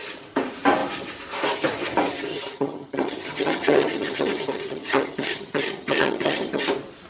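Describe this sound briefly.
Wire brush scrubbing softened wax off a beehive frame's plastic foundation in quick back-and-forth rasping strokes.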